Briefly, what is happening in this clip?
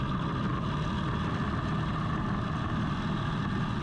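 Savage Outback light aircraft's engine and propeller running steadily at low power.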